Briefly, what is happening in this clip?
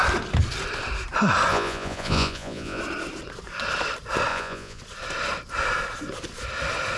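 A man breathing hard and puffing, winded after landing a big fish.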